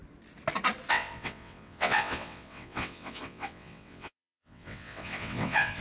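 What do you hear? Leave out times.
Trials bike hopping on rock: a series of sharp knocks and clatters from the tyres landing and the chain and brakes rattling.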